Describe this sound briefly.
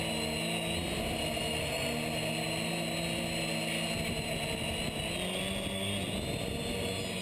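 HobbyKing H550 hexacopter's electric motors and propellers whining, heard from a GoPro on its own frame. The hum wavers slightly in pitch as the motors speed up and slow down.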